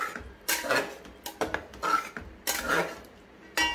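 Metal ladle scraping and knocking against a metal cooking pot while stirring a watery chicken gravy. There is a stroke about every second, and the loudest pair comes near the end.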